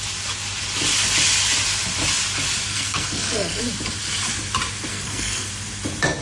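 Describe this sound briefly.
Pork belly, egg and chilli sizzling in oil in a wok while a metal spatula scrapes and clinks against the pan, tossing the stir-fry to mix in the seasoning.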